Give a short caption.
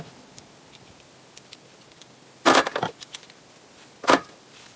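Steel sockets clinking and clacking against a metal tool box and socket rails as they are set down and fitted onto the rails: a string of irregular sharp metallic knocks.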